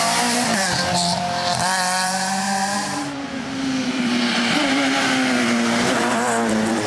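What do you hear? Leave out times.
Rally cars on a tarmac stage, one after another: a Renault Clio.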